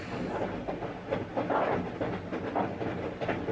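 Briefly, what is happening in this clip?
Washing machine running, with irregular rumbling and clattering.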